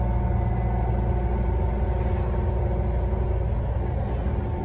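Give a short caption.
Scania N94UD double-decker bus heard from inside while under way.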